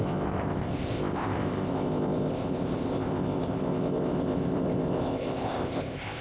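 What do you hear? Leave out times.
Wind rushing over the microphone of a moving motorcycle, with the motorcycle running underneath: a loud, steady noise.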